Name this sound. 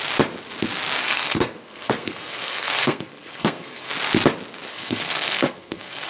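fireworks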